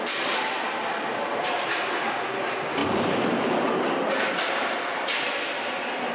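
Hockey pucks cracking off the rink boards and glass, about eight sharp hits, over a steady din of skates and sticks on the ice echoing in the rink.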